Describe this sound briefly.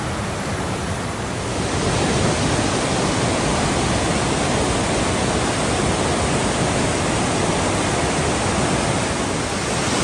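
Rushing white water of Amicalola Falls and the creek cascading below it.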